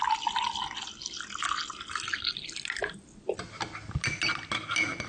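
Tea being poured into a cup for about three seconds, faint, followed by a few light, ringing clinks of china.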